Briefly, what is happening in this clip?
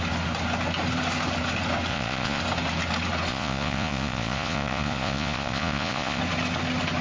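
Fendt 936 tractor's diesel engine running steadily under load, driving a PTH stone crusher's rotor as it works through stony ground. The result is a constant, even mix of low engine hum and grinding machine noise.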